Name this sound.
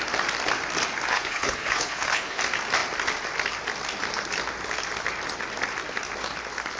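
applause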